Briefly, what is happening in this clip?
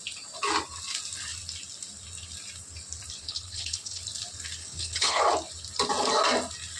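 Marinated chicken pieces deep-frying in hot oil in a metal kadhai, a steady sizzle.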